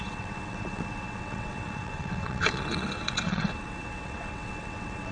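The 5.5 kW electric motor of a homemade screw (cone) log splitter running steadily with a constant hum and whine. About two and a half seconds in, a burst of cracking and knocking lasting about a second as a piece of log is split on the spinning threaded cone.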